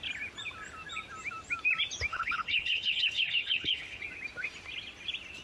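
Songbirds chirping: quick runs of short, high chirping notes, busiest around the middle.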